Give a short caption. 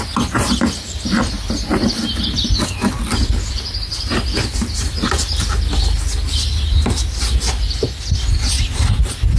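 Hands refitting a car boot's carpet side lining under the rubber tailgate seal: scattered soft taps, rubs and clicks of the trim being pressed into place, over a low rumble.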